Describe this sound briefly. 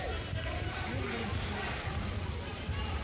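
A basketball bouncing on a hardwood gym floor, with footsteps and voices echoing in a large hall.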